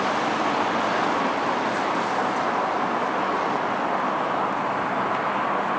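Steady city street ambience: a continuous, even hiss of distant traffic.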